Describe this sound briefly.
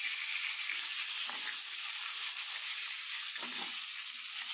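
Pieces of catla fish frying in hot oil in a frying pan: a steady, loud sizzle with scattered crackles and spatters.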